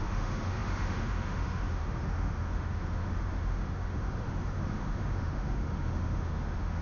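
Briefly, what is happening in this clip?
Car driving on city roads: steady low rumble of road and engine noise.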